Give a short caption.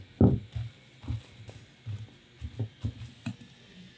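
Kirkland Stretch-Tite plastic food wrap being pulled from its box, torn and stretched over stainless steel mixing bowls, crinkling, with scattered taps and clicks.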